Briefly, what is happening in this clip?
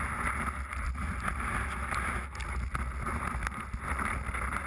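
Skis running over packed snow, picked up by a camera mounted on the ski boot: a loud, steady scraping rumble with wind on the microphone.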